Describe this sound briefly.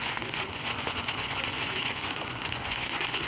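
Chopped onions and ginger-garlic paste sizzling in hot oil in a nonstick kadai while being stirred with a wooden spatula: a steady crackling hiss with fine pops, the paste frying until its raw smell goes.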